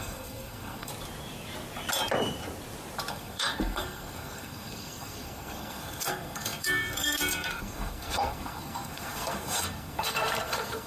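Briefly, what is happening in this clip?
Metal clinks, clicks and clatter as the sheet-metal recoil starter and blower housing of a 5 hp Briggs & Stratton engine are handled and taken off with hand tools.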